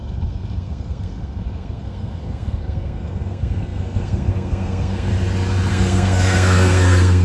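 A motorbike passing on a wet road: its engine hum grows louder from about halfway through, and tyre hiss rises to a peak about three quarters of the way in, over a low rumble of wind.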